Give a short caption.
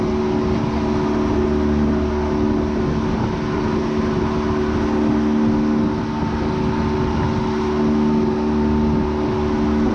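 The outboard motor of a small pontoon barbecue boat running steadily under way.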